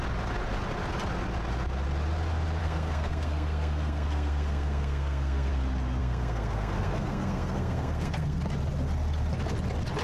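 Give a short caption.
Ford Model A coupe hot rod's engine running under way, loud from inside the cab.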